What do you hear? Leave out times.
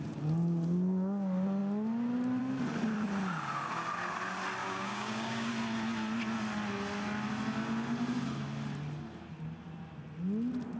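Fiat Cinquecento race car's small four-cylinder engine, driven hard: the revs climb and drop again and again through gear changes and corners.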